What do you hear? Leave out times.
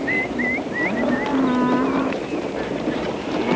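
A herd of cattle mooing, many long overlapping calls over a steady noisy background.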